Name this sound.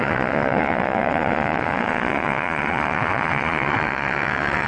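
jet aircraft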